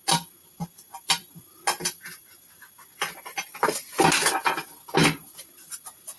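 A tarot card deck being handled and shuffled: an irregular scatter of soft clicks, taps and card slaps, with the loudest knocks about four and five seconds in.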